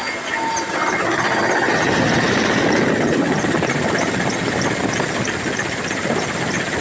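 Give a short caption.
Helicopter cabin noise in flight: a steady engine and rotor drone with a held whine.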